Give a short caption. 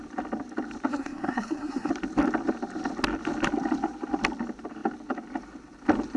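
Mountain bike rolling over a dirt forest trail strewn with fallen leaves: a steady rattling rumble of tyres and frame as heard by a camera riding along.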